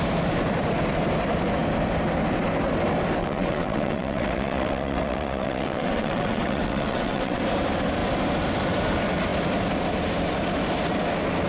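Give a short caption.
Sikorsky Black Hawk twin-turboshaft helicopters.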